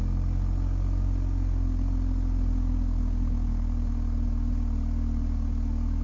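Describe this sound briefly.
BMW R1250 GS motorcycle's 1254 cc flat-twin boxer engine running under way, a deep steady exhaust note whose pitch shifts a few times.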